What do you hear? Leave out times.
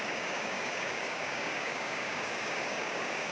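Steady rain falling on trees and grass, an even, unbroken hiss.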